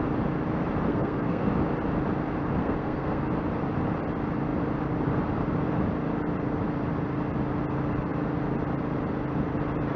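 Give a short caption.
Royal Enfield Interceptor 650's parallel-twin engine running under way, with wind noise over the microphone.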